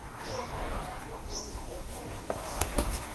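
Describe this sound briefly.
Gloved punches landing during a boxing spar.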